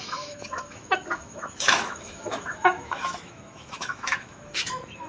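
Aseel chickens clucking in short, scattered calls, the loudest about one and a half seconds in.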